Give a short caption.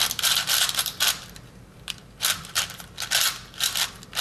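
ShenShou 4x4 speedcube being turned fast: rapid bursts of plastic clicking and clacking as layers snap round.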